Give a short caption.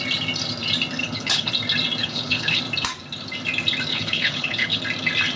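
Diced chicken frying in oil in a wok, sizzling, with a metal spoon and slotted skimmer clicking and scraping against the pan as the pieces are stirred.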